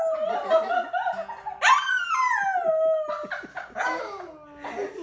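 A small fluffy dog howling in a run of long wavering howls that slide down in pitch. The loudest starts about one and a half seconds in, rising sharply and then falling slowly.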